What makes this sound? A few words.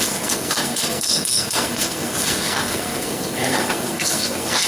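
metal parts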